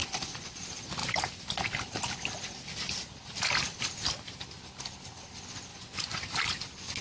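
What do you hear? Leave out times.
Hands splashing and sloshing in shallow muddy water among sticks while groping for fish, in irregular splashes.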